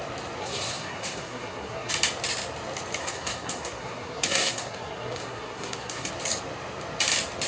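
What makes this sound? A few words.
pull-up bar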